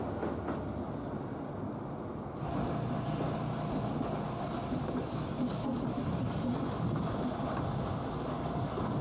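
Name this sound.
steam locomotive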